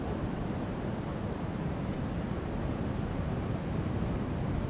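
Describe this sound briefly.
Ocean surf washing in steadily, mixed with wind buffeting the microphone.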